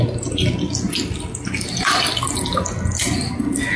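A whisk stirring a wet batter of pumpkin purée, eggs, honey, molasses, oil and orange juice in a mixing bowl: faint, irregular ticks of the whisk with soft liquid stirring, one sharper click about two seconds in.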